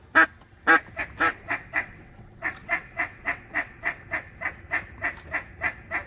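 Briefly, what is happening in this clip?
Duck quacking: three loud, spaced quacks.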